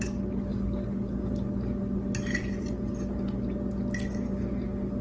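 Steady low room hum with a few faint, scattered clicks and clinks of cutlery and dishes during eating.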